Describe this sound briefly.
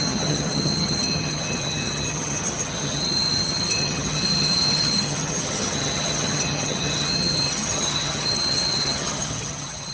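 Automatic flowmeter cooking-oil filling line running.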